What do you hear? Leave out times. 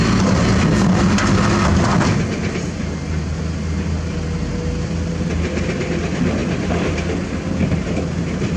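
Hino 500 dump truck's diesel engine running.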